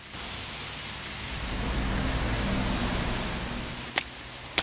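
Steady rain, with a low rumble that swells and fades in the middle. Near the end, two sharp footsteps on wet pavement.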